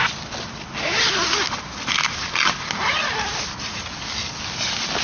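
Nylon tent fabric rustling as a lightweight backpacking tent's flysheet and pole are handled, with two sharp clicks about half a second apart a little over two seconds in.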